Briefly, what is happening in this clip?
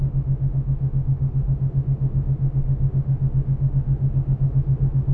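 A low, pulsing drone that fades in from silence and grows steadily louder, with a rising hiss building above it.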